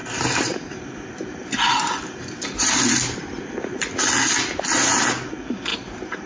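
Close-up eating sounds from a person's mouth: about five short noisy bursts, the last two close together about two-thirds of the way through.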